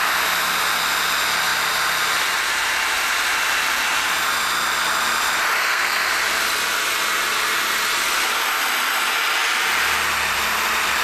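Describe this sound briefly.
Electric drill spinning a wire wheel brush against a cast steel lump hammer head: a steady, loud abrasive hiss with a high motor whine.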